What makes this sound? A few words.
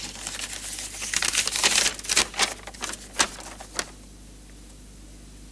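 paper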